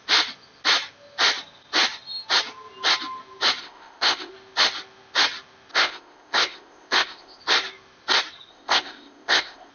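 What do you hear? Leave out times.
Kapalabhati (skull-shining) breathing.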